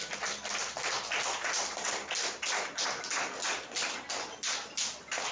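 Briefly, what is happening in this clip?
A small group clapping by hand.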